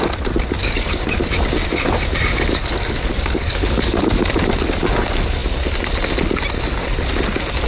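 Brompton folding bike riding over a wet, muddy, rutted track: tyres swishing through the mud and water with frequent rattles and knocks from the bike over the bumps, and wind rumbling on the microphone.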